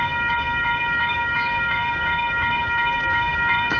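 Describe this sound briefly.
Railroad grade-crossing warning bell ringing rapidly and steadily while the crossing signals are active.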